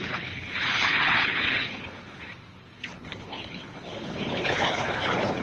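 Snowboard sliding down a snow slope, its base and edge scraping the snow in a steady hiss that swells loudly about half a second in and again around four and a half seconds in as the edge digs into turns.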